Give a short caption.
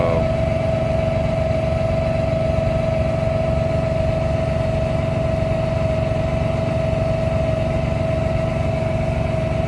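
An engine running steadily at an even speed, with a constant mid-pitched whine over its low pulsing.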